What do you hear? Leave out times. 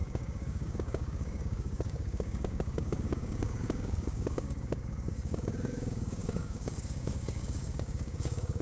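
Trials motorcycle engine running at low revs with a few brief rises and falls in pitch as it creeps down a steep slope. Frequent small cracks and knocks from dry leaves, twigs and stones under the tyres run over it.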